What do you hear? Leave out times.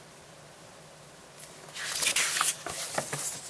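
Paper rustling and crinkling as a folded newsletter and letter are handled and unfolded.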